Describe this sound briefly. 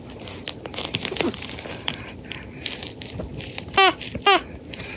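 Shih Tzu puppy gnawing a chew toy, with soft crunching and clicking of teeth on the toy throughout.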